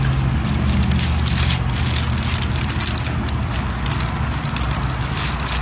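A steady low mechanical hum, with the crackle and rustle of a paper wrapper as a cheese-stuffed soft pretzel is pulled apart on it.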